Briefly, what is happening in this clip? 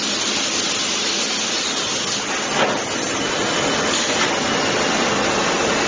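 Plywood DD edge-trimming saw line running, a steady loud machine noise of saw motors.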